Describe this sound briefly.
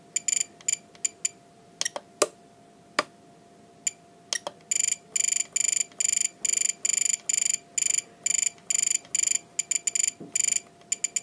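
Spektrum DX8 radio transmitter beeping with each detent of its scroll roller as a mix rate value is dialled through.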